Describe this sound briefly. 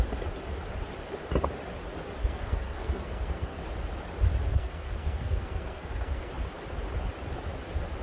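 Stones knocking and clattering as rocks are pulled out of a dry stone wall and set down, about ten sharp knocks scattered irregularly, over a steady rushing background noise.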